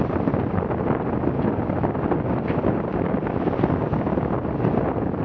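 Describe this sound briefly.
Steady noise of strong wind buffeting the microphone, mixed with the rush of water and spray along the hull of a Farrier F-82R trimaran sailing at about ten knots through high waves.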